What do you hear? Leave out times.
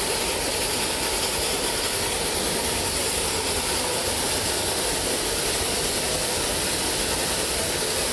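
Narrow-gauge train pulled by a two-truck Shay geared steam locomotive, running steadily along the track: an even, unbroken noise with no pauses.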